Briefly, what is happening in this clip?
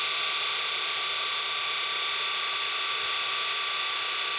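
Early General Electric 9-inch DC electric motor, built for the Bradley GTE electric kit car, running unloaded on 12 volts with a steady whine that holds even throughout.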